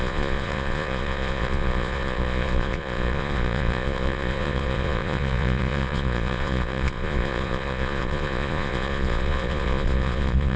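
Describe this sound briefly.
Racing lawnmower's engine running hard, heard close from onboard.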